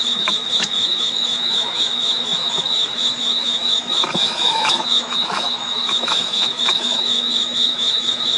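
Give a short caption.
Crickets chirping in a steady night chorus, a continuous high rapid trill.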